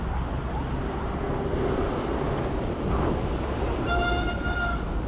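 Steady city street traffic noise, with a vehicle horn sounding for about a second around three and a half seconds in.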